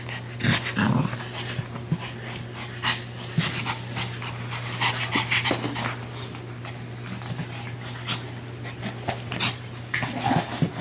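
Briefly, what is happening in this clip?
Two Pomeranians play-fighting over a dog bed: short, irregular bursts of small-dog growling and panting, with scuffling clicks as they wrestle.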